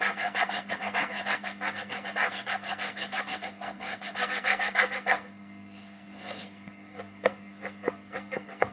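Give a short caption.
Felt-tip marker scratching on paper in quick back-and-forth strokes while colouring in a letter, in long runs with a few short pauses.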